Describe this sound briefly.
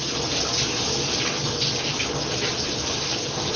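Bathtub faucet running steadily, water pouring from it to fill a small heat exchanger.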